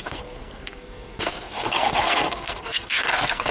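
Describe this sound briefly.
Pages of a paper instruction booklet being turned and handled.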